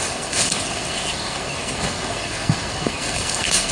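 Footsteps of two people walking away over dry leaf litter and twigs on a forest floor, a scatter of light crunches with a sharper, louder snap near the end.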